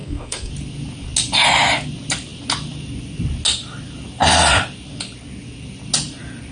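A person eating noodles: small wet mouth clicks and smacks while chewing, two breathy sighs about one and a half and four and a half seconds in, and a short hummed "mm" near the end that rises and falls in pitch.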